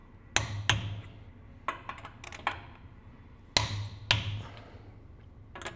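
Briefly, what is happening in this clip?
Large click-type torque wrench, set to 85 foot-pounds, clicking as it reaches torque on a wheel's lug nuts.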